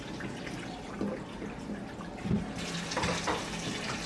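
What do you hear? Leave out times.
Kitchen faucet water running steadily into a stainless steel sink, later sprayed from the pull-out sprayer onto a frying pan being rinsed.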